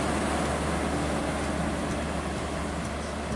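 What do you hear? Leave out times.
Great Southern passenger train's stainless-steel carriages rolling past on the rails, the rumble of the wheels fading steadily as the rear of the train draws away.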